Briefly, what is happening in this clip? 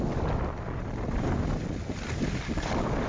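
Wind buffeting the microphone of a camera carried by a moving skier, with the hiss and scrape of skis sliding over snow.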